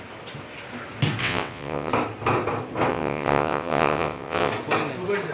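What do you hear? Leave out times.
Several men's voices talking over one another in a crowded vehicle, mixed with knocks and bumps of handling.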